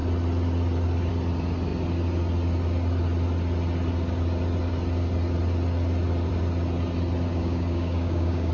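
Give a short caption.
Piper Cherokee 140's four-cylinder Lycoming O-320 engine and propeller droning steadily in flight, heard inside the cabin as a constant low hum.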